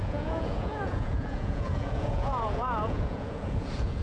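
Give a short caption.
Wind rushing over a rider-held camera's microphone on a spinning fairground ride, a steady loud rush with deep rumble.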